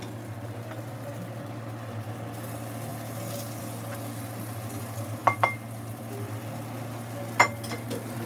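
Stainless steel skillet and metal utensil clinking against a cast iron pan as fried eggs are slid off onto the food: two short ringing clinks a little past halfway and a sharper knock a couple of seconds later. Underneath runs a steady low hum with faint sizzling from the hot pan.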